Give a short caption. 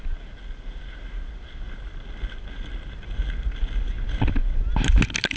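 A sled run down a snowy hill heard from a camera close to the snow: steady wind rumble on the microphone and scraping over the snow.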